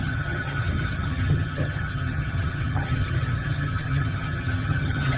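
Bathroom sink tap running steadily, with a single low thump about one and a half seconds in.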